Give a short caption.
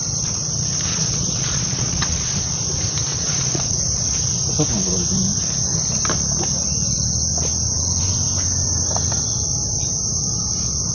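A steady, high-pitched insect chorus that never lets up, over a low rumble.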